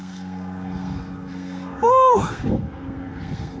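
A man's short whooping cheer about two seconds in, rising then falling in pitch, over a steady low hum.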